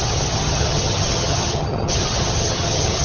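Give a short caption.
Compressed-air paint spray gun laying solvent basecoat.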